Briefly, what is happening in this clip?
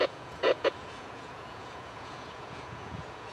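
Loaded ballast cars of a freight train rolling by, a steady rumble of wheels on rail.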